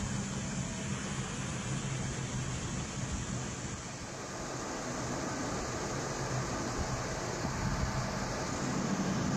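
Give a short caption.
Steam-driven band sawmill running: a loud, steady mechanical noise with a low hum underneath.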